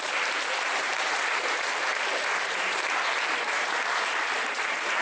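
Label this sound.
audience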